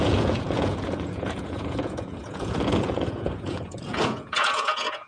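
Two-wheeled hand truck rolling over rough, cracked concrete, its load (a metal-framed glass enclosure) rattling and clattering. Near the end there is a louder clatter as the truck is brought to a stop, and then the noise cuts off.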